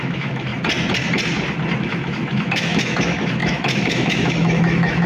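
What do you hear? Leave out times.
Single-cylinder Lister stationary diesel engine running steadily with an even, repeating exhaust beat, warming up after being started.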